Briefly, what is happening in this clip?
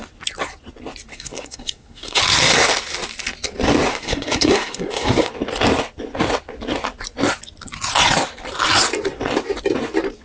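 Close-miked eating of crispy deep-fried chicken.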